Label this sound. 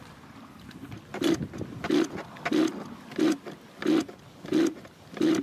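model engine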